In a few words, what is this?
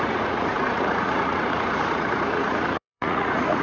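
traffic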